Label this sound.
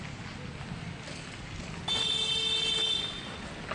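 car horn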